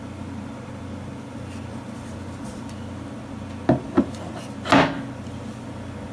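A metal avionics control box, the Su-27's Block 480-I IFF controller, being handled and set down on a wooden desk: two light knocks close together about four seconds in, then one louder knock with a brief ring, over a faint steady hum.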